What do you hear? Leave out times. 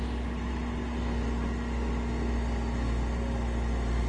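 Kobelco excavator's diesel engine running steadily while it works its boom and bucket through brush.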